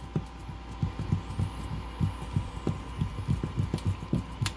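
Screw being turned by hand with a screwdriver into a plastic drywall anchor: a run of short, low thuds, about three a second, with the twists, and a few sharper clicks near the end.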